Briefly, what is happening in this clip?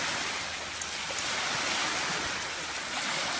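Waves washing onto a beach.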